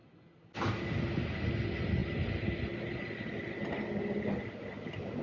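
Street traffic with a motor vehicle engine running close by, cutting in suddenly about half a second in and carrying a steady high whine.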